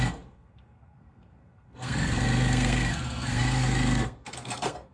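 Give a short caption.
Sewing machine stitching a seam in two runs: a short one.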